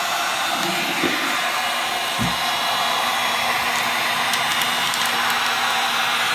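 Wagner HT3500 heat gun running steadily on its high (850/950) heat setting, its fan blowing a constant rush of hot air. A few faint clicks come about halfway through.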